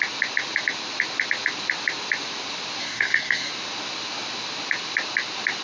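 Short, high chirps in quick runs of several, about five a second, with gaps between the runs, over a quiet room.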